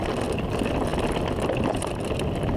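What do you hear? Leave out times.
Mountain bike rolling downhill on a dirt track: steady tyre noise on loose dirt with wind on the microphone, and now and then a sharp knock or rattle as the bike goes over bumps.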